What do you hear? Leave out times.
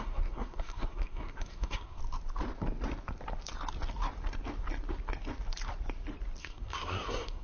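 Close-up eating sounds: crunchy bites and chewing of a crispy black-sesame pastry dipped in milk.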